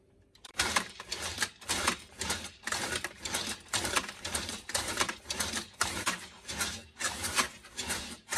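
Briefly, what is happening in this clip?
Sweet potato being julienned on a CHIBA Hi-Slice manual slicer with its 3x3 comb blade.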